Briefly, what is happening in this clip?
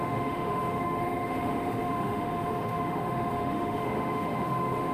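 International 3588 2+2 tractor's six-cylinder turbo diesel running steadily under load while pulling a 25-foot disc through corn stubble, with a steady high whine over the engine drone.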